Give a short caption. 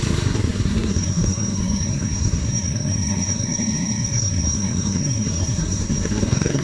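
Kawasaki KVF 750 Brute Force ATV's V-twin engine running at a steady throttle while wading through a muddy, water-filled track.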